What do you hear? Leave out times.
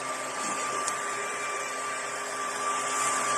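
ERYONE Star One FDM 3D printer running mid-print.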